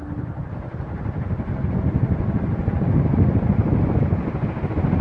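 Palco Carib ceiling fan running, its 48-inch metal blades making a rush of moving air that grows steadily louder.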